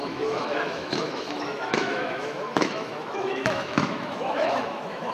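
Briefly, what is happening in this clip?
Futsal ball being kicked and passed on a sports-hall floor, sharp thuds at irregular intervals, heard over players' calls and spectators' voices in the hall, with a few short squeaks.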